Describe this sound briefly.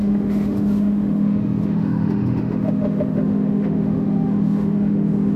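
Steady low hum of a small canal boat's motor running at an even pace, with voices faint in the background.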